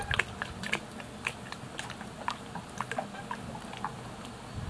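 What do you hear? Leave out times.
Small ripples lapping against a moored boat's hull: a run of irregular little slaps, clicks and gurgles over a low steady rumble.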